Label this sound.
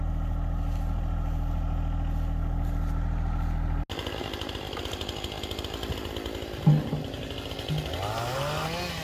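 chainsaw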